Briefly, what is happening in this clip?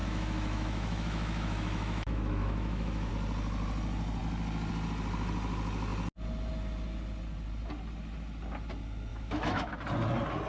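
JCB Eco Xcellence backhoe loader's diesel engine running steadily under work, with three sudden breaks in the sound.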